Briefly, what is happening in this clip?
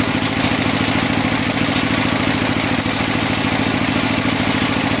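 Engine-driven circular sawmill running with its large blade spinning free, no wood in the cut: a steady, unchanging engine sound with the whir of the blade.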